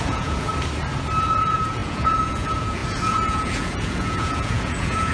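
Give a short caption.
City street traffic with vehicle engines running, a steady low rumble.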